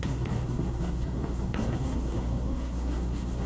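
Chalk writing on a chalkboard: faint scratching with a few sharp taps as the chalk strikes the board.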